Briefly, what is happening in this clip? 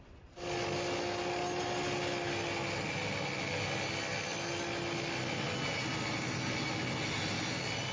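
Table-mounted circular saw ripping a log lengthwise: the motor and blade run with a steady whine that drops in pitch as the blade bogs down under the cut and climbs back up as the load comes off. This happens in two passes.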